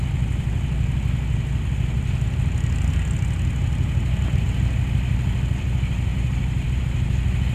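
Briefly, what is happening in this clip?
Motorcycle engine running at a steady cruising speed, heard from the moving bike, with a constant low rumble of wind on the microphone.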